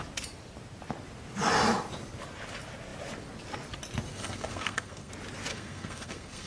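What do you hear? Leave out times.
A rock climber's hard breathing while straining on a lead climb.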